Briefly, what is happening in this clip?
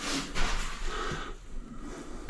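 Tiling work: a trowel scraping and spreading a wet mortar bed in repeated strokes, with a few short dull knocks.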